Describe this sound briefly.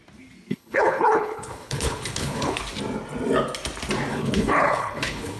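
Dog barking in play.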